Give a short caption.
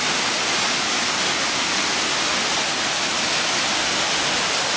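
Gollinger Waterfall's white water pouring down over rock: a steady, unbroken rush of falling water.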